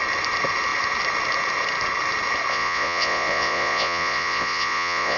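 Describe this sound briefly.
Underwater ambience picked up by the camera's microphone below the surface.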